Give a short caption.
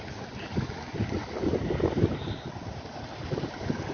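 Wind buffeting the camera microphone.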